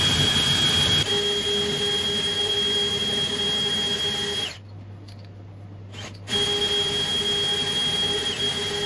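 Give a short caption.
Cordless drill mounted on a lathe as a milling attachment, running with a steady high whine while drilling into an aluminium part, in three runs with short pauses between them.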